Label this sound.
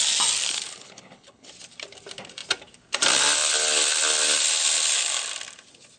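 electric ratchet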